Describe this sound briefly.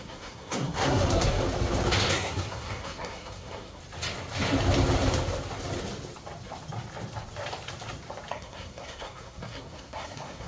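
Köröser tumbler pigeons cooing.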